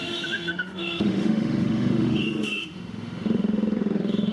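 A motor vehicle engine running close by with a fast, even pulse. It cuts in about a second in, drops away briefly just before the three-second mark, then returns louder, with a couple of short high tones over it.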